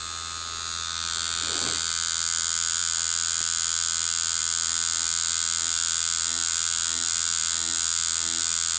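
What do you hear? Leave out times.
Deki Irons Sensei rotary tattoo machine running with a steady electric buzz as it shades into practice skin.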